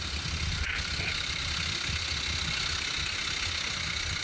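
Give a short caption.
Off-road Land Rover and Jeep 4x4s crawling slowly over a rutted forest dirt track, their engines running low and steady. Scattered sharp clicks and knocks come through.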